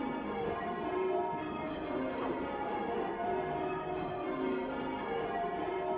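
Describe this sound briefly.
Change ringing on a ring of church bells cast in 2017, swung full circle by ringers pulling ropes, heard from the ringing chamber below the bells. The strikes come in a steady, even stream of overlapping tones.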